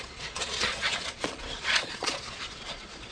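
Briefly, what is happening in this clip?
A knife blade cutting and scraping through a thick cardboard firework tube, with the paper layers being torn and peeled apart.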